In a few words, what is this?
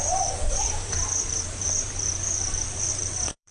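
cricket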